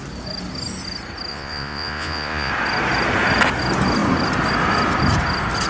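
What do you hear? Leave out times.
Cricket chirping in a fast, even pulse, under scattered clicks and knocks of a screwdriver handled against a removed cylinder head.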